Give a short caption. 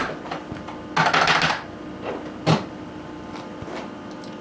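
Buckling-spring keys of a 1993 IBM Model M keyboard clicking.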